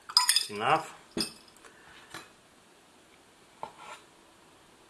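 A few sharp clicks and knocks of a chef's knife and olives being handled on a bamboo cutting board. The loudest come about half a second in, followed by a few fainter taps.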